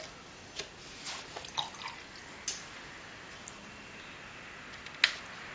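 Watercolour brush being rinsed and worked against a water jar and paint palette: a series of short sharp clicks and taps with small watery sounds. The sharpest click comes about five seconds in.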